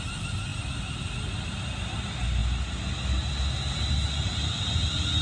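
London Northwestern Railway electric multiple unit moving off past the platform, its traction motors giving several whines that climb steadily in pitch as it gathers speed. Under them a low rumble of wheels on the track grows louder.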